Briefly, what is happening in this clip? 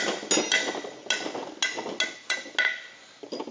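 Ball-peen hammer striking a steel drift to drive pitted, rusted tapered pins out of a Ford Model T's cast-iron flywheel.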